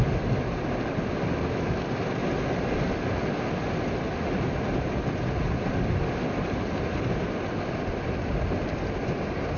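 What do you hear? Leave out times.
Heavy rain pouring steadily onto pavement, with the swish of cars driving through standing water on a flooded road. A few short thumps stand out.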